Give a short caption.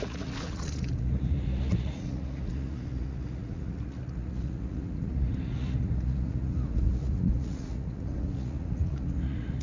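Yamaha outboard motor on a small fishing boat running steadily at low speed, a low rumble with a steady hum, with a few light knocks scattered through.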